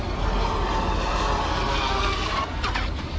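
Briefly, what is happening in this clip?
Joysway Bullet RC speedboat's electric motor whining as the boat runs across choppy water.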